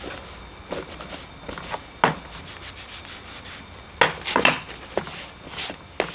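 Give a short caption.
Cotton cloth rubbing stain into a bare wooden box, with scattered sharp knocks as the box is handled and turned on the table.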